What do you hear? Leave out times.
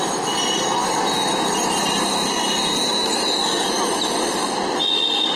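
Busy street traffic: a steady din of engines and motorbikes, with vehicle horns honking on and off throughout.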